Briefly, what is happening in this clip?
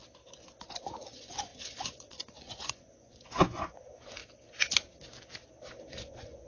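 Slime being tipped out and squeezed by hand, giving irregular sticky crackles and pops.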